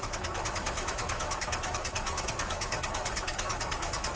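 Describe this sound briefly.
Avery 40-80 prairie tractor's engine running steadily as the tractor drives, heard up close from the operator's platform: a loud, fast, even beat of firing strokes that holds without change.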